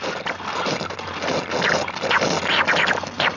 Bolton Hill, Baltimore, MD, 美国 - Stack?
MD, USA, 4 December 2016